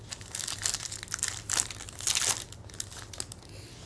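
A trading-card pack wrapper being torn open and crinkled by hand, in a string of crackling rustles, loudest a little before and a little after the two-second mark.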